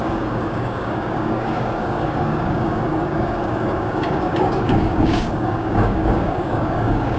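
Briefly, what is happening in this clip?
EGT6 "Typ Braunschweig" tram running along the track, heard from inside the driver's cab: a steady rumble of wheels on rails with a hum.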